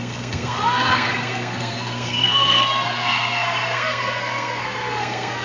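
Volleyball game sounds echoing in a gym: a few sharp knocks of the ball about half a second in, and high squeaks from sneakers on the hardwood court over a steady low hum.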